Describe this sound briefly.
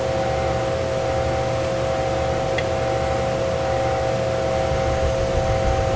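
Carbon-steel (White #1) yanagiba blade stroked back and forth on a wet Japanese waterstone.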